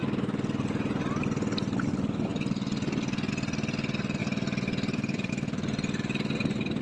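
Small motorboat's engine running steadily as the boat moves along.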